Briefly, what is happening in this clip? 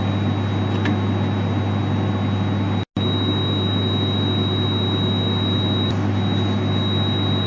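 Steady machine hum with a faint high-pitched whine over it, and a few light clicks as a metal hard-drive caddy is handled.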